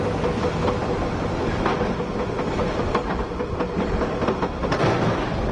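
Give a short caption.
Melbourne W-class and Z-class electric trams running along street track, with a steady rumble of wheels on rail.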